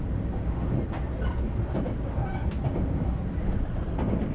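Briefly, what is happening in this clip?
Running noise heard inside a TRA TEMU1000 Taroko Express tilting electric train car at speed: a steady low rumble of wheels on rail, with irregular clicks and knocks from the running gear.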